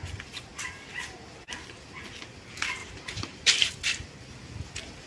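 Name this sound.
dog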